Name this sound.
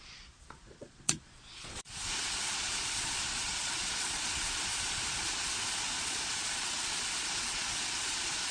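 waterfall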